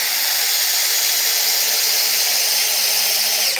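Cordless drill running at a steady speed as it bores into the pine frame. It stops near the end, then gives a short second burst.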